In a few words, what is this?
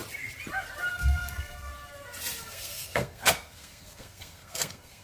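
rooster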